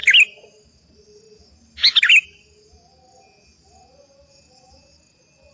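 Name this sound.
bulbul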